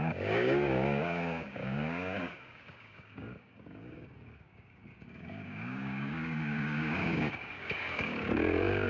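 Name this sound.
dirt bike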